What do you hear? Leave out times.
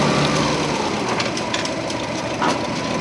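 Tractor engine running with a slightly wavering pitch.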